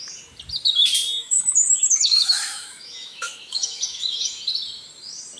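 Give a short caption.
Many birds chirping and calling at once, a busy chorus of high chirps and trills, with scattered short sharp clicks.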